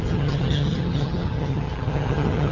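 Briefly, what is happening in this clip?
A procession of Honda Gold Wing touring motorcycles riding slowly past in a long line, a steady drone of many engines with a continuous hum.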